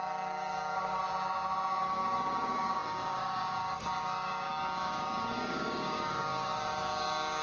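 Truck air horns sounding one steady, unbroken chord, held throughout and cut off sharply at the end.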